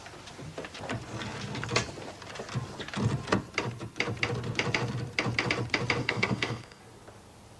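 Manual typewriter being typed on: quick runs of key strikes clacking, which stop about six and a half seconds in.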